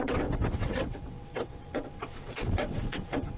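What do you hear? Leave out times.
Old wooden subfloor boards being pried up with a steel crowbar.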